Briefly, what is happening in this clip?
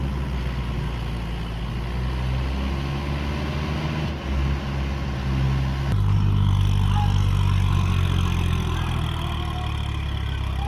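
Diesel tractor engines running as tractors pull past at close range.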